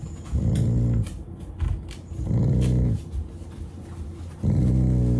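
Black Shiba Inu growling in three low rumbles about two seconds apart, the last one longest, while being stroked on the head. The owner says this growling is his way of showing affection, not anger.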